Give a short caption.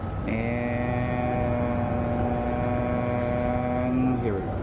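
Mall escalator running: a steady mechanical drone with a faint held hum.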